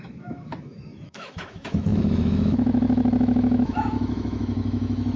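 Honda X-ADV 750's parallel-twin engine being started: a few small clicks, a brief crank about one and a half seconds in, then it catches about two seconds in and runs steadily at idle. It cuts off suddenly near the end.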